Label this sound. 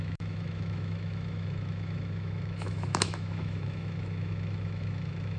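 snack bag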